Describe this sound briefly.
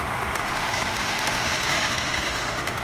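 Mehano HO-scale 2-10-2 steam locomotive model running on the layout track, its small electric motor and wheels making a steady running noise.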